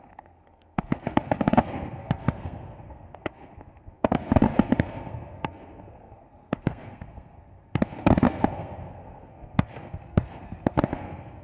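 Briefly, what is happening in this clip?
Consumer aerial fireworks bursting.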